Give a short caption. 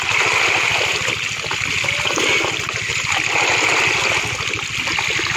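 Water running steadily down a mud channel into a wicker basket, with small puti fish splashing in it. Now and then a sharp knock or clatter as fish are scooped out with a plastic colander and tipped into a plastic crate.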